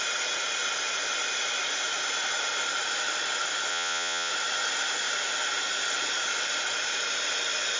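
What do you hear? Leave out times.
Handheld craft heat gun running steadily, a rush of air with a steady whine in its fan, drying freshly applied paint.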